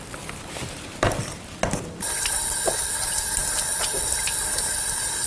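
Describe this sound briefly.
A few faint clinks of a spoon against a plastic tub as potato salad is mixed.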